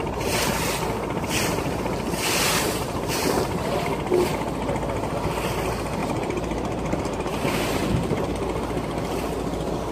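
Wash of river water with wind, short hissing splashes coming every second or so over a steady low rumble.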